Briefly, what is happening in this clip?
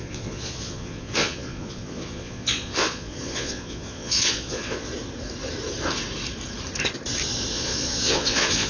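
Raw young mango leaves being torn and folded by hand, crinkling.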